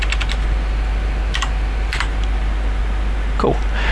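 Computer keyboard being typed on: a quick run of keystrokes near the start, then a few single keystrokes around the middle, as a hex value in a line of code is retyped.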